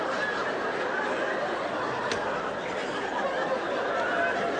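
Theatre audience laughing together.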